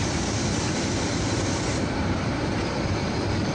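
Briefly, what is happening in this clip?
Bangladesh Railway intercity passenger coaches rolling past at close range: a steady, loud rumble of wheels running on the rails that keeps on as coach after coach goes by.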